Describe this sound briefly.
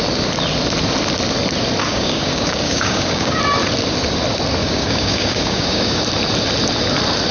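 Batter-coated boiled eggs deep-frying in hot oil: a steady crackling sizzle.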